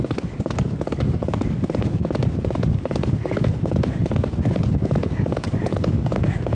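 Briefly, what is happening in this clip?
Horse's hooves striking a wet gravel track, heard from the saddle, in a steady clip-clop.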